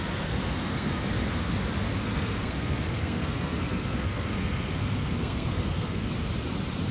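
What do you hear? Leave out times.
Steady rushing of Tahquamenon Falls, a broad river pouring over a waterfall and churning below it, heavy in the low range.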